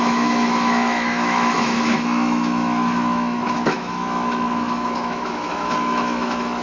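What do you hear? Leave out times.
Jack LaLanne Power Juicer's electric motor running steadily with a whirring hum while it shreds a carrot fed into the chute.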